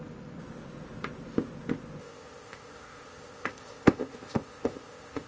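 A hard plastic action figure being handled, its limbs and joints clicking and tapping as they are moved. Scattered sharp clicks, the loudest about three and a half seconds in, followed by a quick run of several more.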